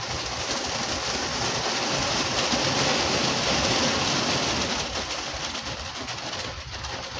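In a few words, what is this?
rain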